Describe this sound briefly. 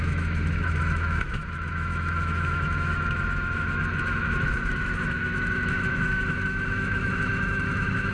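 Road vehicle moving at a steady cruising speed, heard from on board: an engine drone with tyre and road noise and a steady high whine over it.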